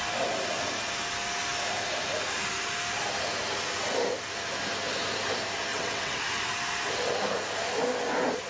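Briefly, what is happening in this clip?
Vacuum cleaner running: a steady rush of air with a steady whine, its brush nozzle drawn over a cat's fur.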